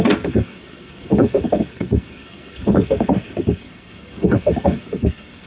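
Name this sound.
windshield wiper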